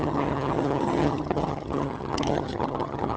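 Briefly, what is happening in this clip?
Riding noise from a Fatback Rhino FLT fat bike on rocky desert singletrack: its 4.8-inch tyres crunching and rattling over gravel, with wind rushing over the microphone.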